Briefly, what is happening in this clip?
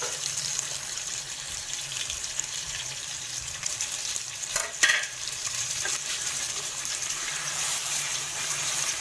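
Chicken, potato and yogurt masala sizzling in hot oil in a pan while a slotted spatula stirs it.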